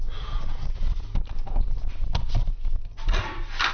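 Handling noise from a camera-mounted microphone as the camera is carried and swung about: irregular knocks and rubbing over a low rumble, loudest near the end.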